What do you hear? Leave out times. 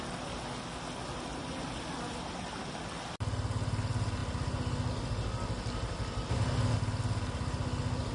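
Steady trickle of a small rock-lined stream.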